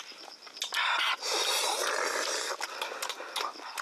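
A person eating noisily, chewing and lip-smacking with many sharp wet clicks and two short stretches of louder mushy chewing in the first half.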